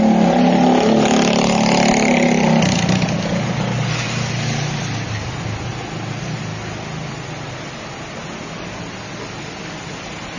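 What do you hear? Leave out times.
A motor vehicle passing by.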